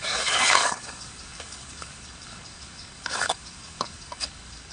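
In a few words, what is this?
spoon stirring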